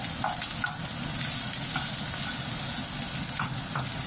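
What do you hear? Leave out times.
Sliced onion, garlic and ginger sizzling in hot oil in a nonstick frying pan, stirred with a plastic spatula.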